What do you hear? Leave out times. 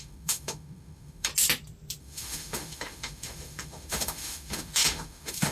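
Firewood crackling and popping in a wood stove, with irregular sharp clicks and knocks, some from a metal mess tin being handled.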